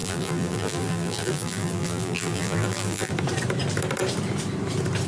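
Small screwdriver working the screws in the metal frame of a disc player's drive mechanism: scattered light metallic clicks and scrapes, the two sharpest about a second apart past the middle, over a steady low hum.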